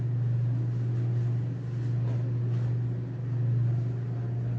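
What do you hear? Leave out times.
A steady low hum, with a few faint light rustles or clicks over it.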